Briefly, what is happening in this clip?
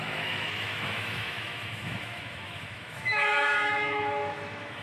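Diesel locomotive's multi-tone horn sounding two blasts.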